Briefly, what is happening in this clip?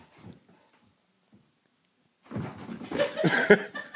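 A red heeler (Australian cattle dog) and a young dog play-fighting, with scattered growls and whines, a brief lull.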